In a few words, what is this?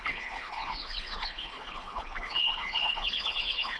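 birdsong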